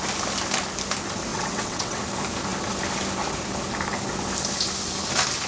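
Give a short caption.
Cornmeal-coated catfish pieces frying in hot vegetable oil in a skillet.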